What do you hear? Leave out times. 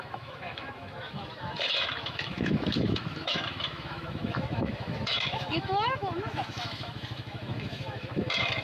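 Busy market stall: voices in the background over a steady low hum, with occasional light knocks as carrots are picked through in plastic crates.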